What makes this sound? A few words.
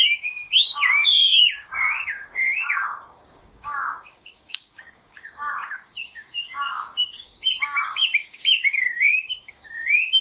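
hwamei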